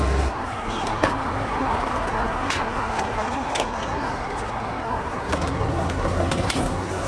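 Busy outdoor market ambience: a steady din with scattered sharp clicks, and a low engine rumble near the start and again about five and a half seconds in.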